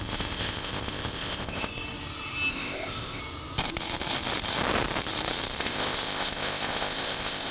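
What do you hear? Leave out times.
Self-shielded flux-cored arc welding with a Lincoln Power MIG 210 MP: the arc crackles steadily as a weave bead fills a gap in the railing joint.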